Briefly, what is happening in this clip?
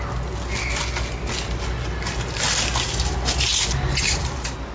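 Thin plastic cling wrap crinkling and tearing in several short bursts as it is pulled off the roll, torn off and pressed down over a plate.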